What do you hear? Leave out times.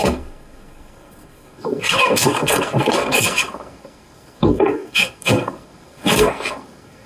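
Metal hand bench plane shaving wood in short, quick strokes across the top of a table leg and apron corner.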